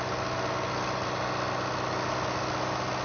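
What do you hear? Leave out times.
Allis-Chalmers WD's four-cylinder engine running steadily with the throttle up, driving the tractor's hydraulics as the round baler's tailgate is lowered through the new remote.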